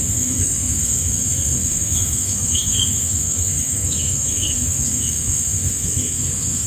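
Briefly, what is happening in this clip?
Steady high insect drone, like crickets, over a low rumble. Faint short chirps come in small clusters several times: long-tailed shrike nestlings begging with gaping bills.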